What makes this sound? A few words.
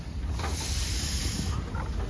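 steam locomotive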